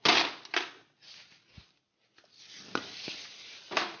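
Rustling and rubbing handling noises in irregular bursts, with a few sharp knocks, as things are moved about and handled close to the phone.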